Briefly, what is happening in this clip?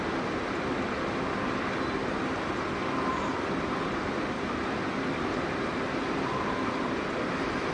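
Steady rushing-water sound of a stream, played as the exhibition's nature soundscape.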